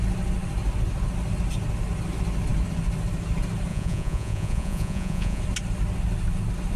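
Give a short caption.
Steady engine and road noise of a moving vehicle heard from inside its cabin, a continuous low drone.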